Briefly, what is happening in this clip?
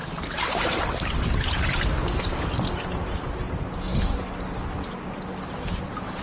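Shallow creek water running over stones.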